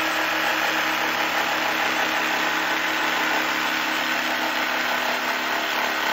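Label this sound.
jigsaw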